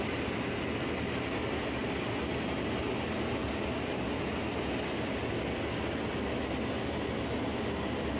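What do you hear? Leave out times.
Steady rushing of a large ventilation fan running in a paint finishing shop.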